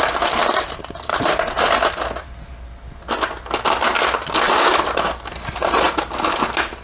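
Plastic Lego pieces clattering and rattling against each other and the clear plastic tray as hands rummage through the parts. The clatter comes in spells, with a lull about two seconds in.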